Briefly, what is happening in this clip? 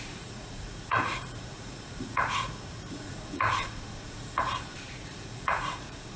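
Kitchen knife dicing ham on a wooden cutting board.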